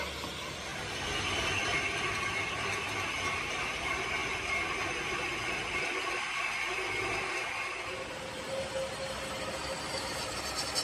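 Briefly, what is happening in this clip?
Metal lathe turning a cylinder sleeve: the machine's running noise with a rattling, gear-like mechanical sound as the tool cuts.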